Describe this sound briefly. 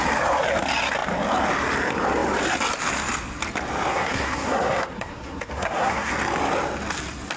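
Skateboard wheels rolling over concrete ramps and bowls, with sharp clacks of the board striking the concrete now and then.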